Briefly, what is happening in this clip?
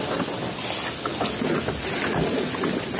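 Rustling and footsteps through tall grass and reeds, with scattered light knocks and clatters of gear being handled in a small metal boat.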